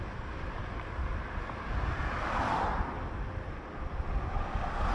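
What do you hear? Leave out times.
Wind buffeting the microphone of a moving bicycle, a steady low rumble.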